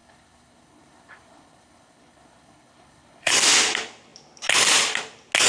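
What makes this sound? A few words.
suppressed pistol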